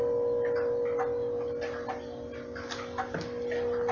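Herschede Model 228 tubular-chime grandfather clock ticking evenly, not quite two ticks a second, over the steady ring of its chime tubes slowly dying away.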